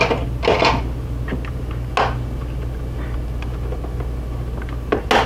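Several sharp plastic clicks and snaps as a pry tool works along the seam of a Dell Inspiron 24 all-in-one's plastic back cover, its retaining clips popping loose one at a time. The loudest snaps come about half a second in and near the end, over a steady low hum.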